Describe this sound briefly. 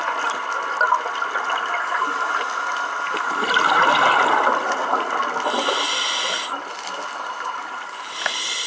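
Scuba regulator breathing heard underwater: short hissing inhalations and bubbling, gurgling exhalations.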